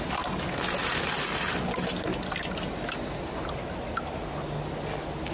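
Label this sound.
pouring liquid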